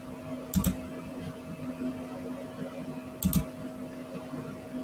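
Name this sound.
computer keyboard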